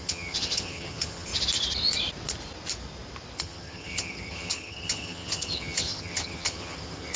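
Small birds chirping and singing in short phrases, over sharp clicks that come about two or three times a second.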